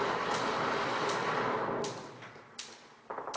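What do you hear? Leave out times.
Live experimental noise performance.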